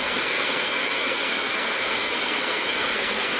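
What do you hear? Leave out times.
Shallow stream running over flat bedrock and breaking into small white-water riffles: a steady rushing and splashing of water.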